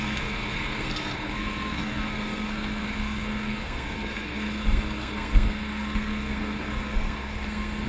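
A steady low hum, with a few dull thumps about five seconds in and one more about seven seconds in as a downhill mountain bike is handled on a concrete floor.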